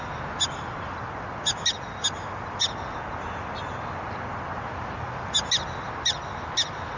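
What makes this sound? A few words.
prairie dog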